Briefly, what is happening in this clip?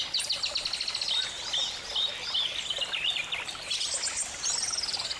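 Several birds calling and singing at once: a busy mix of short chirps, whistled sweeps and fast trills, over a faint steady background hiss.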